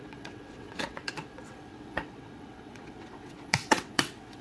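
Scattered sharp plastic clicks as a thin metal pry tool works around the seam of a Dyson DC58 handheld vacuum's end cap, popping its clips loose. The loudest clicks come in a cluster between three and four seconds in.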